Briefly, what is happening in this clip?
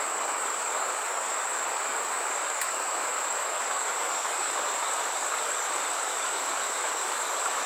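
Insect chorus: a continuous, steady high-pitched drone over an even hiss.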